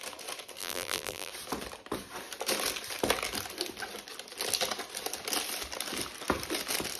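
Plastic wrapping crinkling and rustling, with many small clicks and light knocks, as a PC power supply in its plastic bag is handled and pulled out of foam packaging.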